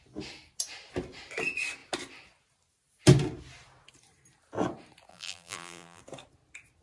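Light kitchen taps and knocks of a spoon and spice containers while cubed potatoes are seasoned, with one louder thud about three seconds in.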